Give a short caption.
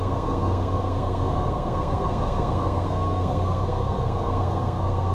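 Steady low drone of the Cirrus SR22's six-cylinder piston engine and propeller at reduced power during the landing approach.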